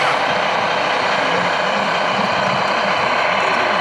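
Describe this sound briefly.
Radio-controlled dump truck running steadily with an even, unchanging hum of several tones while its tipper bed is raised and lowered.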